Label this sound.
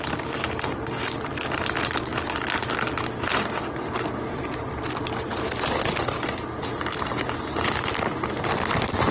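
plastic bag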